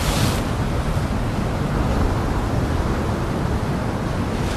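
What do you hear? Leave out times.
Heavy storm surf crashing and wind rushing over the microphone.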